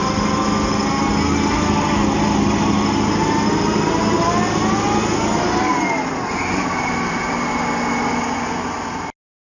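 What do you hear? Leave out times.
Heavy diesel engine of a Kirovets K-702 wheeled dozer running under load as it pushes sand, its pitch wavering up and down with a short climb before dropping quieter.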